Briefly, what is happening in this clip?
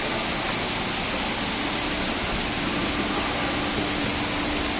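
Indoor wall waterfall: water pouring and splashing down a stone-faced wall into a pool, a steady rushing hiss. A faint low hum comes and goes beneath it.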